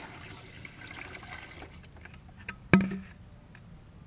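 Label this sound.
bucket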